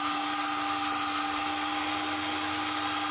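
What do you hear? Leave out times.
The Power Krawl stair climber's drill motor drives its chain-driven gearbox, sprockets and tracks as the machine crawls across the ground.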